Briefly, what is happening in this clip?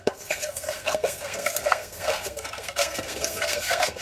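A metal spoon stirring a thin oily dressing of garlic, spices and lime juice in a stainless steel bowl: quick, irregular scrapes and light clinks of spoon against the metal bowl.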